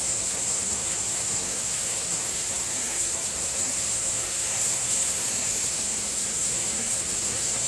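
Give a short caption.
Heavy ocean surf breaking on rocks and a beach: a steady, continuous rushing of water.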